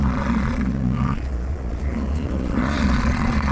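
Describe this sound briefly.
American bison bulls bellowing during the rut: a run of long, low, deep calls, one after another and overlapping, with no break between them.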